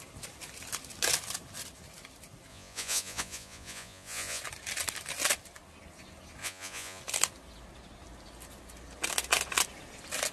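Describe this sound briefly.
Prairie dogs gnawing on crisp puffed rice cakes: faint, irregular crunches and snaps, some in quick clusters of two or three.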